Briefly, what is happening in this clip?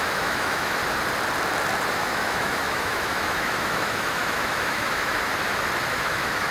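Steady rushing wind noise buffeting a keychain camera's microphone as it comes down fast from high altitude toward a field.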